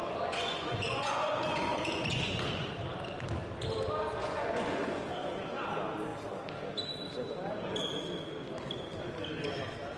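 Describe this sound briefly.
Futsal play in an echoing sports hall: players' voices calling out over the thuds of the ball being kicked and bouncing on the wooden court.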